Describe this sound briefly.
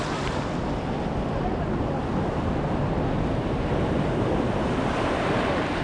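Surf washing onto the beach, with wind buffeting the microphone.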